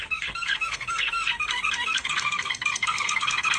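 A dog chewing a squeaky rubber toy, making a fast run of short high squeaks that speed up toward the end.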